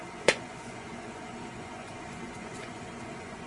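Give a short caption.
Small parts being handled by hand.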